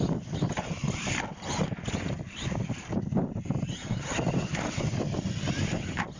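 Radio-controlled monster truck driving hard over a dirt course, its motor and tyres running under heavy wind buffeting on the microphone.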